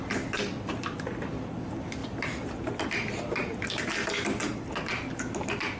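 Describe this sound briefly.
Plastic sport-stacking cups clattering as they are rapidly stacked up and down by hand.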